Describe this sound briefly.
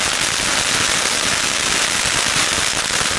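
Shiny Star Lemon Tree firework fountain in its crackling phase.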